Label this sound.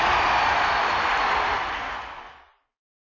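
applause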